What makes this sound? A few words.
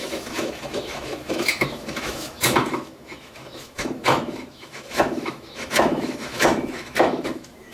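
wood chisel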